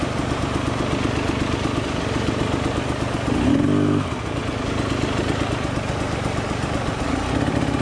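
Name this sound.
motorcycle engine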